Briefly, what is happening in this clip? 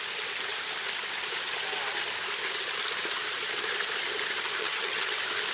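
Spring water running steadily down a rock face, an even, continuous splashing rush.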